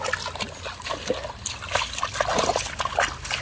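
Bare feet wading through shallow muddy water: irregular splashing and sloshing, with one sharper splash near the end.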